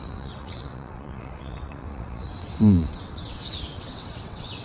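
Birds chirping, with a quick run of repeated high chirps in the second half. About three seconds in, a short hummed 'mm' from a person eating.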